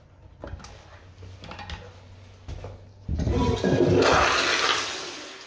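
Commercial toilet with a chrome flushometer valve flushing: a sudden rush of water starts about two and a half seconds in, is loudest a second later, then dies away. A few light knocks come before it.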